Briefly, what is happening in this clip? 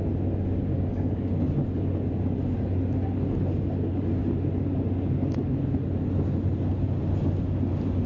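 Diesel engine of a KiHa 40 railcar running steadily, heard loud from inside the driver's cab as a low, even hum.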